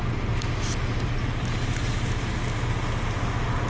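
A car engine idling, heard as a steady low rumble from inside the car's cabin.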